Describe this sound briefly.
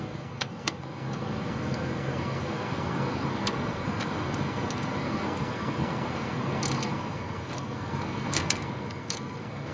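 Scattered small sharp clicks and light rattles of hands working the retaining clip and fuel lines off a CPI spider injector assembly, over a steady background hum.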